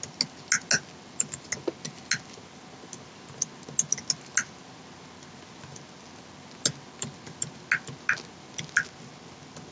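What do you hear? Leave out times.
Typing on a computer keyboard: faint, irregular keystroke clicks in short bursts.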